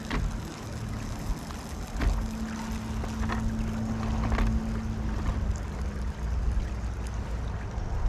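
Steady rushing of a flowing river, with low wind rumble on the microphone and a faint steady hum. A few light clicks and taps of utensils and a plastic container are handled over it.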